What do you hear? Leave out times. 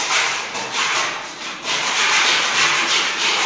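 A plastered wall being scraped down by hand.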